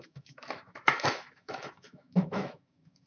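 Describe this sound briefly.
A trading-card hobby box being opened and its packs taken out: wrapping tearing and crinkling, with cardboard and foil card packs handled, in short irregular bursts.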